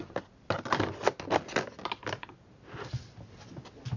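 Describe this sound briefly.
Makeup bottles, tubes and compacts clicking and knocking against small plastic organizer trays in a drawer as they are handled and set down: scattered clusters of sharp taps with short gaps between.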